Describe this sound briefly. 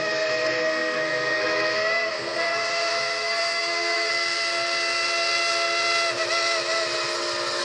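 Steam locomotive's whistle blowing one long, near-continuous blast of several tones at once, with brief wavers in pitch a couple of times, over the noise of the approaching train.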